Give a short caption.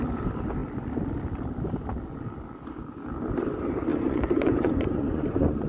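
Mondial E-Mon Rigby electric scooter riding along: wind buffeting the microphone and tyre noise over paving stones, with a faint steady whine underneath.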